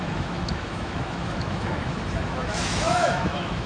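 Outdoor ambience at a house fire: a steady low rumble, with a short hiss about three seconds in and faint voices.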